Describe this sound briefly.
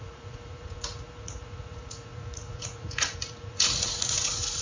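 Light ticking of a fingernail working at the edge of the transfer tape.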